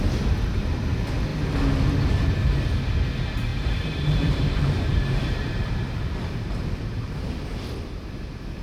cologne, hohenzollernbrücke, lockers and trains
the sound of "fortune" lockers that are here attached by hundreds of couples at the fence that secures the railway track. trains passing the iron rhine bridge in the afternoon.
soundmap nrw - social ambiences and topographic field recordings
29 September 2009